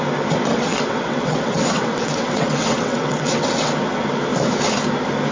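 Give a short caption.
Kitchen knife shredding cabbage on a thin plastic cutting sheet: an irregular run of short chopping taps over a steady low hum.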